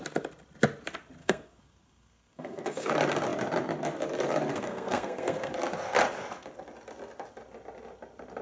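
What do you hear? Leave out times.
Turbo Scratcher cat toy being played with by a cat.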